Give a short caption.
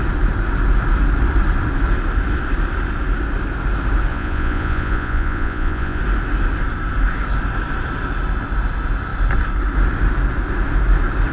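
Airflow rushing over the camera microphone during a paraglider flight, a steady rumbling wind noise with small gusts.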